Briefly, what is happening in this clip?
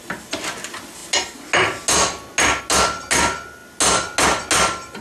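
Hand hammer striking a steel mandrel set in a bench vise, driving it down tight into a sheet-metal ramrod thimble.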